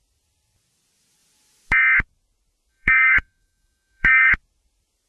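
Emergency Alert System end-of-message signal: three short bursts of warbling data tones, about a second apart, marking the close of the alert.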